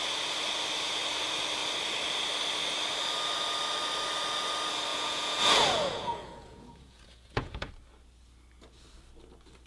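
Handheld hair dryer blowing steadily with a constant whine over the rush of air, heating a glued seam; about six seconds in it is switched off and its whine falls away as the motor spins down. Two short knocks follow a couple of seconds later.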